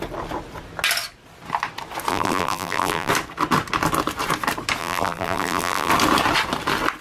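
Crinkling and rustling of a freeze-dried meal pouch as it is handled with a plastic spoon and folded shut, with scattered light clicks.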